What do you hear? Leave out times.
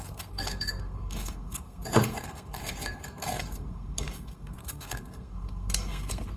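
Pan-fried dumplings being placed one by one into a glazed ceramic pot, with many small clicks and clinks of fingers, nails and food against the pot.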